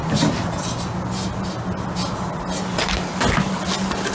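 Dry sticks of kindling knocking against metal as they are handled at a perforated chimney starter and tin can: a faint click about half a second in, then a short cluster of clattering knocks around three seconds in.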